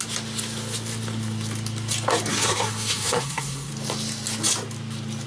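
Handling noise of a retaining strap being fed through its loop around a fridge's insulation blanket: scattered rustles and a few short clicks and scrapes, over a steady low hum.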